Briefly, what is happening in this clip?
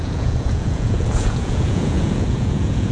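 Wind blowing across the microphone over surf at the shoreline, a steady low rush.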